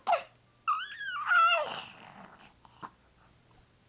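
Baby squealing: a short breathy burst, then about a second in a high-pitched squeal that bends up and then falls away.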